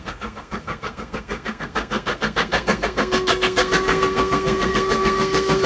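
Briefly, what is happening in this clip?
Steam locomotive working hard with rapid, rhythmic chuffing that grows louder as it approaches.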